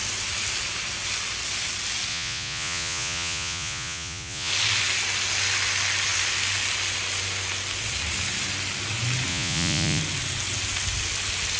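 Bacon-wrapped meatloaf sizzling on a hot Blackstone flat-top griddle, turned out of its loaf pan onto the griddle. The sizzle is steady and gets louder about four and a half seconds in.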